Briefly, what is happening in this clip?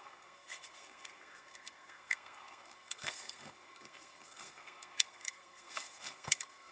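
Small screwdriver and fingers working the hardware on the top panel of a plastic handheld radio: scattered light clicks and scrapes of metal on plastic.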